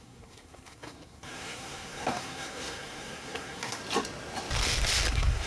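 Paper towel rubbing back and forth over the nylon fabric of an inflated sleeping pad, cleaning the spot with acetone before it is patched. The rubbing starts a little over four seconds in and is loud with a deep rumble, after a couple of small clicks.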